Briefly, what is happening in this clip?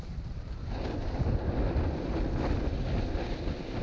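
Wind buffeting an action camera's microphone during a fast snowboard descent, with the board's scrape over packed snow swelling and fading as it turns.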